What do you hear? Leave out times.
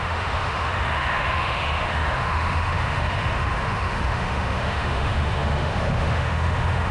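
Steady low rumble of road traffic with an engine-like hum underneath, unbroken throughout.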